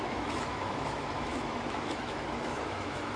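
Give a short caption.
Two people eating rice and curry by hand: scattered wet mouth smacks, chewing clicks and the squish of rice being mixed on steel plates. Under them runs a steady background noise with a faint hum.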